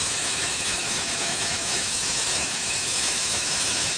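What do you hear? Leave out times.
Handheld electric circular saw running steadily under load as it cuts lengthwise along a wooden window panel, a continuous high-pitched whine with a hiss of wood being cut.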